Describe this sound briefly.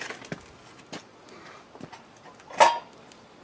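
Sharp metallic clanks and clinks as a truck's front brake rotor and hub are handled and picked up.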